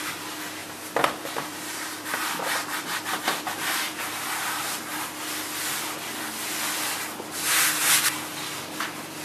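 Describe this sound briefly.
Hands in thin plastic gloves rubbing, brushing and pressing floured pastry dough on a countertop: irregular dry scraping and brushing.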